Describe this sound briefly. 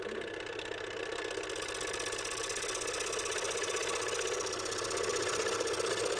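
Scroll saw running steadily, its up-and-down blade cutting through a thin wooden board.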